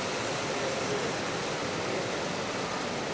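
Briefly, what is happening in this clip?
Steady hubbub of a crowded exhibition hall: a dense wash of many distant voices and general noise with no single sound standing out.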